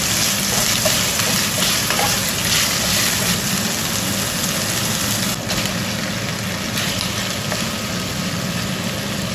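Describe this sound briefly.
Chicken and potato pieces frying in a nonstick pan, a steady sizzle with small clicks and scrapes of a wooden spatula stirring.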